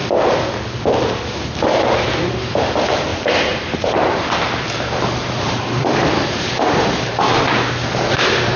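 Footsteps of sneakers on a hard floor in empty, bare rooms, at a steady walking pace of a bit more than one step a second, each step knocking with a short echo. A faint low hum runs underneath.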